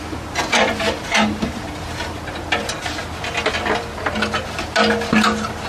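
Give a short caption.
BMW N52 engine's rocker cover being worked free and lifted out past the engine bay parts: scattered knocks and clunks.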